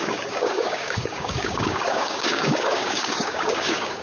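Irregular splashing and sloshing in shallow stream water over the steady trickle of the stream, busiest in the second half.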